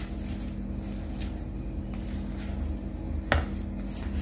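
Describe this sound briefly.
Silicone spatula stirring and folding soft cookie dough in a stainless steel bowl, with a few sharp knocks of the spatula against the bowl.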